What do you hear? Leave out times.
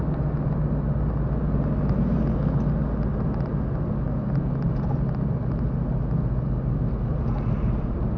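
Car engine and tyre noise heard inside the cabin while driving along a highway: a steady low hum, with a few light ticks and rattles.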